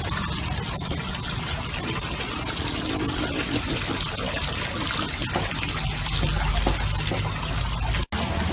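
Steady running, splashing water from the pool, continuous throughout, with an instant where the sound cuts out completely near the end.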